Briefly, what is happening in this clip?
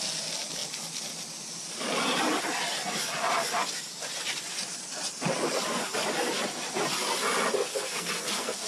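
A 2200 PSI pressure washer's water jet spraying mud off an ATV's wheels.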